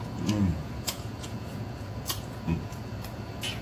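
Close-miked eating of a chicken wing: sharp wet mouth smacks and clicks about once a second as meat is pulled off the bone, with two short low hums of enjoyment.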